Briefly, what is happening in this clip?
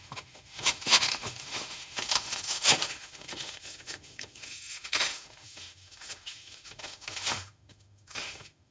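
Gerber EAB stainless folding utility knife's fresh replaceable blade slicing through paper in an irregular series of short cutting strokes, with paper rustling between them.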